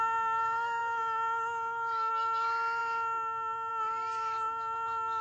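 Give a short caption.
A voice holding one long, steady, high note without a break.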